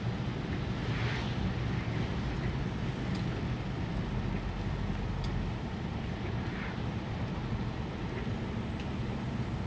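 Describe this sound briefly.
Inside a truck cab while driving: the diesel engine's steady low drone, with tyre and road noise on a wet road.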